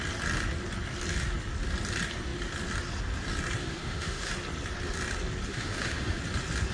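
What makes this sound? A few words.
bicycle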